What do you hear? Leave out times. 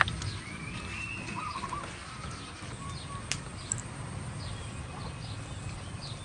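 A few sharp clinks of a spoon against a metal tray as food is tossed in it, with short bird calls over a steady low background.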